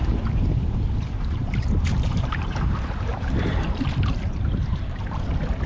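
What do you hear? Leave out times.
Wind buffeting the microphone over small waves sloshing against shoreline rocks.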